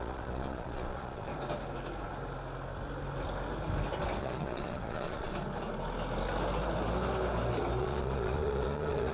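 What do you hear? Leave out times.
Kubota M6040SU tractor's diesel engine running under load while it drags a disc plow through dry soil, with scattered crunching and clatter from the discs breaking up clods.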